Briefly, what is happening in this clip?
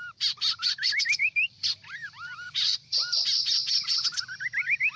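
Kaso-kaso birds (chestnut-capped babblers) calling noisily: repeated rapid rattling trills traded with rising-and-falling whistled notes, the busy chatter used as a lure recording for trapping these birds.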